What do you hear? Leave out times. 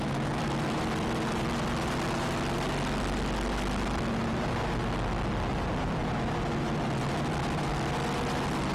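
Race car engine at racing speed heard from inside the car, its note rising and falling with the throttle through the corners. The engine is very loud and the recording is overdriven.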